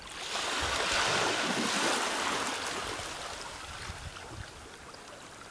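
A faint rushing noise that swells and fades over about two and a half seconds, like water or air rushing, then near silence.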